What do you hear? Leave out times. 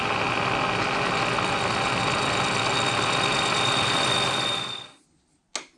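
Milling machine spindle running with a steady hum.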